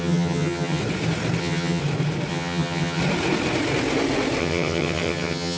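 Automatic car wash machinery running, heard from inside the car: a steady low hum under a hiss of brushes and water on the bodywork. The hum fades about three seconds in.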